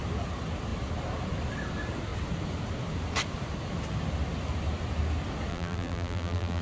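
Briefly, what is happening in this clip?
Steady rush of flowing river water.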